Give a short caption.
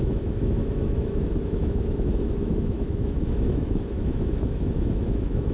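Wind buffeting the microphone of a hood-mounted action camera on an Audi R8 at freeway speed, a steady rushing noise over the car's road and engine drone.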